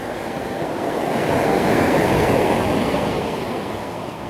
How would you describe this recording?
sound of the waves, At the seaside, Beach, Zoom H2n MS+XY